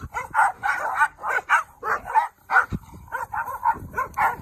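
Dogs barking and yipping in rough play, a quick string of short barks, two or three a second.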